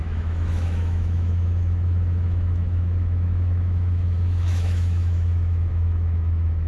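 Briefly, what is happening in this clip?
Steady low drone of a car driving at road speed, heard from inside the cabin, with a few brief swells of noise as other vehicles pass.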